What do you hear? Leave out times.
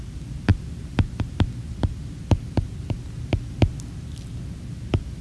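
Stylus tip tapping on a tablet's glass screen during handwriting.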